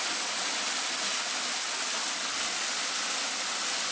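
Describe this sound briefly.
Swimming-pool waterfall: a sheet of water pouring from a spout in a tiled wall and splashing into the pool, a steady rush.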